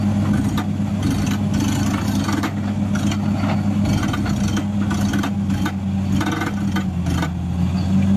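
Truck-mounted borewell drilling rig running: a steady heavy engine drone, with hiss and clatter as air blasts dust and rock cuttings up out of the borehole.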